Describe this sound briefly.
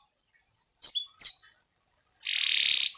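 Domestic canary singing: after a quiet start, a few sharp falling whistled notes.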